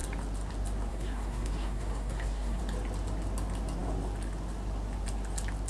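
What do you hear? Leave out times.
A small dog eating from a bowl: faint, scattered clicks of licking and chewing.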